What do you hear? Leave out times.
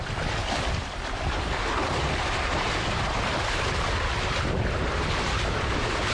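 Wind buffeting the microphone: a steady rush of noise with an uneven low rumble.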